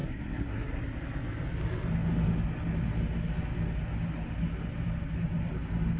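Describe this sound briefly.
Car engine and road noise heard from inside the cabin while driving: a steady low rumble with an engine drone whose pitch shifts a couple of times along the way.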